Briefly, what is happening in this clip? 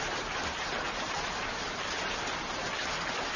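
Steady rain: an even hiss with many separate drop impacts.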